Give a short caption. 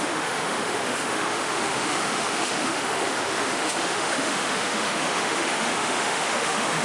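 Fast mountain creek rushing over rocks and small cascades: a loud, steady wash of white water.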